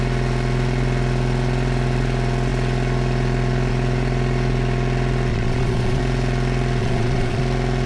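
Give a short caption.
Caterpillar D318 diesel engine of a Link-Belt Speeder LS-90 dragline running on a cold start.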